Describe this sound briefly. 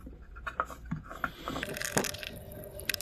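Hands handling the parts of an old slide projector's wooden slide frame with its metal plate and threaded spindle.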